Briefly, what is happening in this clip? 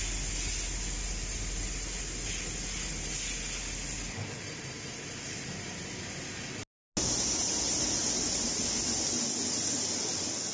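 CNC Swiss-type lathes running in a machine shop: a steady high hiss of machining noise.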